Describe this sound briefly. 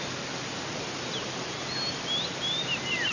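Gentle lapping of a calm, nearly waveless sea on a sandy shore.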